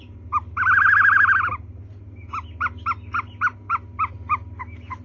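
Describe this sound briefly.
Ostrich chick peeping.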